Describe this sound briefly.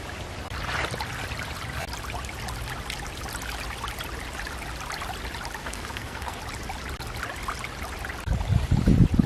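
Shallow creek running steadily over rocks, an even trickling hiss.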